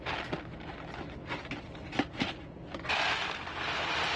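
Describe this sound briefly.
Rummaging through food and kitchen things in a truck cab: scattered knocks, clicks and rustling over a steady low hum.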